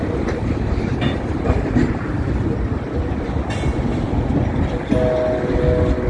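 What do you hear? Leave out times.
Loaded tank cars of a long freight train rolling past on jointed track, a steady rumble of wheels on rail with occasional sharp clicks and clanks.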